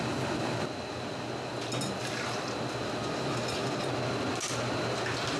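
Metal ladle clinking against a ceramic bowl and a wire-mesh strainer, with liquid pouring through the strainer, over a steady kitchen background noise. Sharp clinks come about two seconds in and again past the middle.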